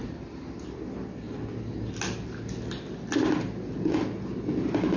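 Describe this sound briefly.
Sparse, light clinks of metal spoons against ceramic bowls of vinegar dipping sauce, about half a dozen spread out, with quiet eating between them.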